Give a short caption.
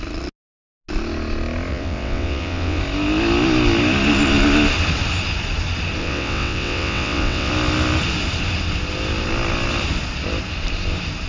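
Off-road motorcycle engine heard from on board, revving up and easing off again and again as the rider accelerates along the course and slows for corners, over a steady wind rumble on the microphone.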